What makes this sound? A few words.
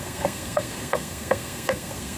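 knife chopping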